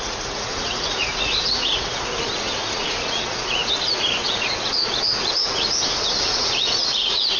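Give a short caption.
Steady low rumble of road traffic crossing the bridge, with outdoor noise.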